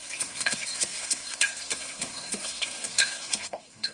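Roasted red chillies being pounded with a pestle in a small steel mortar: sharp, uneven metallic knocks about three a second.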